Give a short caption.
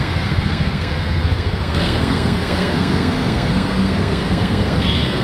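Steady low rumble of passing city road traffic.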